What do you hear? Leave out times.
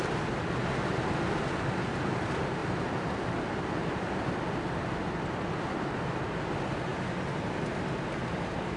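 Steady road and engine noise of a car driving at highway speed, heard from inside the cabin.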